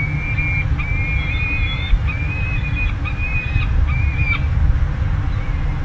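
Juvenile peregrine falcon giving a run of drawn-out, even-pitched wailing calls, about six in a row with short gaps, stopping about four and a half seconds in; a steady low rumble runs underneath.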